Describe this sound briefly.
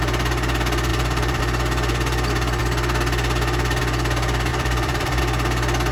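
Film projector running during the transfer of a silent home-movie reel: a steady, unbroken mechanical whirr with a low hum underneath.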